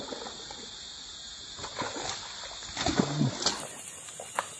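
Splashing in shallow swamp water as a hooked snakehead fish is fought and landed, the angler stepping into the water; the splashing is loudest about three seconds in, with a short voiced grunt among it.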